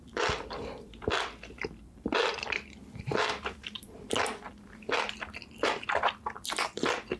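Close-miked eating of sauce-coated enoki mushrooms: a loud bite at the start, then wet, crunchy chewing about once a second, a little quicker near the end.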